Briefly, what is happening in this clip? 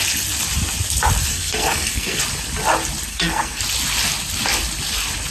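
Potatoes frying in hot oil.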